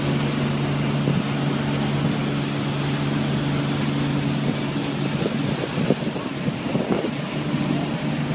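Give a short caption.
Steady drone of a boat's engine towing the duck boat, over rushing, churning water.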